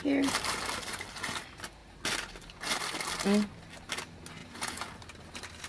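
Paper takeaway food packaging rustling and crinkling as it is handled, in irregular short crackles.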